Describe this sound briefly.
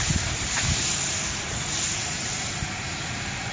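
Low-pressure softwash spray hissing steadily from a hose nozzle as the chemical mix is applied to a stucco wall, swelling and easing a little as the spray moves.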